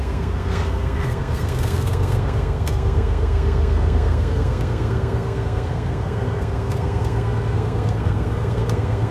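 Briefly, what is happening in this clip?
Semi truck's diesel engine running with a low rumble that swells and eases, heard from inside the cab while driving, with a few faint clicks and rattles scattered through it.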